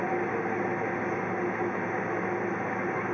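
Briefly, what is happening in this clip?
Cabin noise of a Boeing 767-400ER taxiing, heard from a window seat by the wing: its General Electric CF6-80C2 turbofans at taxi power give a steady hum with a few steady tones, under a hiss of cabin air.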